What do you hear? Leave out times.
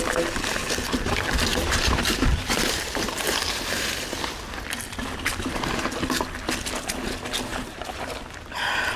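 Mountain bike riding over rocky, rooty dirt singletrack: tyres crunching over the trail, with many clicks and knocks as the bike rattles over stones.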